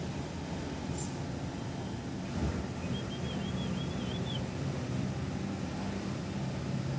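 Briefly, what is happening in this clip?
Bus diesel engine running at road speed, heard from inside the driver's cabin, a steady low drone mixed with road and cabin rattle and a few short sharp sounds.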